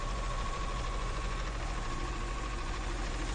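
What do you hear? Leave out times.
Diesel engine of an old Kirloskar 30 kVA silent-canopy generator set running steadily with a strong low hum.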